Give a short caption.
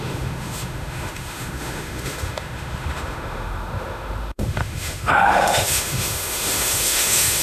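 Water spraying from a garden hose nozzle onto loose soil in a planting hole, settling the backfill around a newly planted tree's roots.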